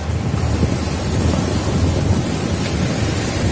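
Sea surf breaking and washing up the beach, a steady rush of waves, with wind buffeting the microphone as a low rumble.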